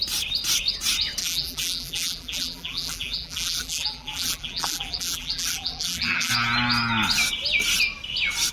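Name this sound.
knife chopping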